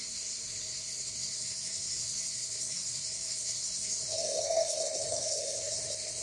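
Steady high-pitched drone of an insect chorus, with a short low tone a little after four seconds in.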